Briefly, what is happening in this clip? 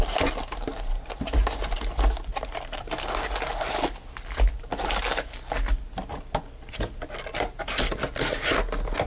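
Foil trading-card pack wrappers crinkling and tearing as they are opened and handled by hand, in irregular rustling bursts with small clicks.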